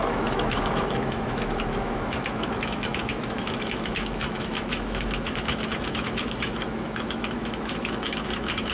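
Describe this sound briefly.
Stock Cherry MX Board 3.0S mechanical keyboard with Cherry MX Red linear switches being typed on continuously at a brisk pace: a steady stream of key clacks, with no stabilizer rattle or hollow case resonance.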